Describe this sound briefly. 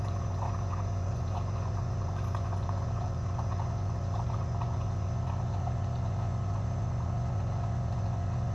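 Bosch Tassimo pod coffee machine's pump humming steadily while it brews, coffee streaming into the mug.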